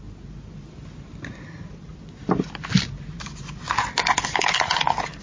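Hands handling a plastic toy blind-pot cup and its crinkly plastic packaging. A couple of knocks come about two and a half seconds in, then a second or so of dense crinkling and rustling.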